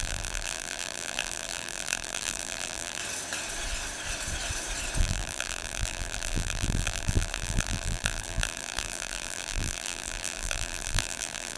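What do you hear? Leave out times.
Heat gun blowing steadily into a metal bowl of roasting coffee beans while a metal spoon stirs and scrapes them round the bowl, with scattered sharp pops from the beans going through first crack.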